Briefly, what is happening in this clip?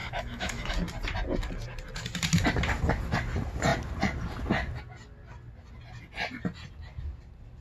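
Two small dogs play-wrestling in a fabric pet bed.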